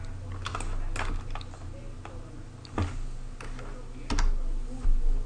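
Computer keyboard keys and clicks tapped a handful of times at irregular intervals, each a short sharp click.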